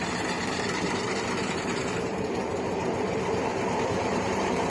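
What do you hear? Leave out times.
Morbark M6 wood chipper running steadily at working speed, its engine and drum giving a loud, even drone.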